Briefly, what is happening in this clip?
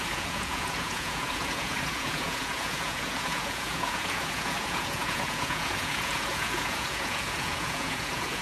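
Steady rush of running water in a fish-fry tank, even and unbroken, with a faint steady tone underneath.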